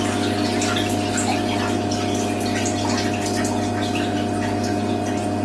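Water dripping and trickling in a mop bucket, light irregular drips over a steady low hum.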